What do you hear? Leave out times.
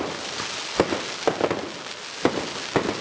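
Aerial fireworks display: a dense, unbroken run of bursting shells and crackling reports.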